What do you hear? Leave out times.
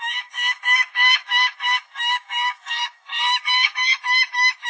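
Peregrine falcon giving its cackling call.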